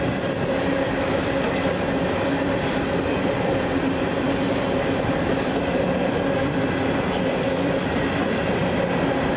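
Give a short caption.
Freight train's open-top hopper cars rolling steadily past, wheels clattering over rail joints and switches, with steady tones held over the clatter.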